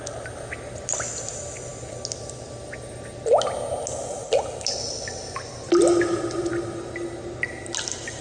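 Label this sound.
water drip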